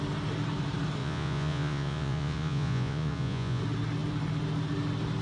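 Mud truck's engine running at a steady idle, heard up close from inside its open tube-frame cab.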